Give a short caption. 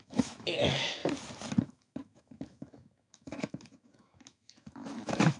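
A cardboard box being cut open with scissors and torn by hand, in irregular scraping and tearing bursts with sharp knocks and clicks of handling, broken by short pauses.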